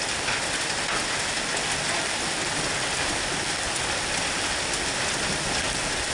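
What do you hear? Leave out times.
Hailstorm downpour: a steady, dense hiss of hail and rain falling, with a few sharp louder clicks.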